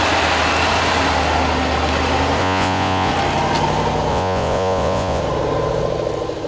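A 2014 Range Rover Sport's supercharged V8 running at low, steady revs as the SUV crawls along a dirt trail, the drone fading away near the end.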